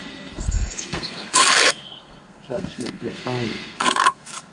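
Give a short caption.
Steel brick trowel scraping mortar against brick and the mortar board, in three short, sharp scrapes.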